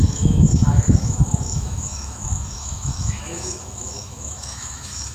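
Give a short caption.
An insect chirping in a steady, evenly spaced run of high-pitched pulses.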